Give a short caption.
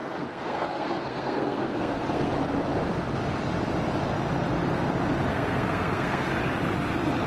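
Mi-8-family military helicopters flying overhead: a steady drone of turbines and rotors, mixed with wind buffeting the microphone. The level dips briefly a few times.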